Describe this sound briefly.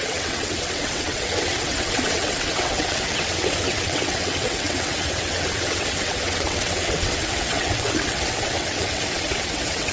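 Steady rush of running water.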